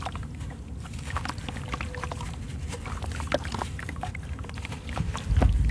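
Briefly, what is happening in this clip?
Crumbly sand-cement chunks being crushed and crumbled by hand, with many small crackling crunches as grit and clumps drop and splash into a basin of water.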